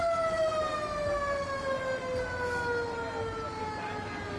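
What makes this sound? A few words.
siren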